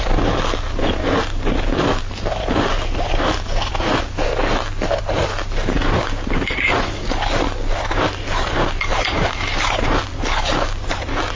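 Mouth crunching and chewing green shaved ice: a dense run of irregular icy crunches, with a couple of sharper clicks partway through.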